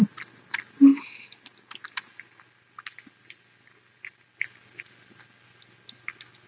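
Neonatal kitten suckling on a bottle nipple: small, irregular wet clicks and smacks of its mouth working the nipple, several a second.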